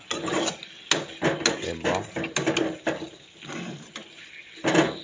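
A metal spatula scrapes and knocks against a frying pan as sliced potatoes are stirred and turned, in irregular clattering strokes.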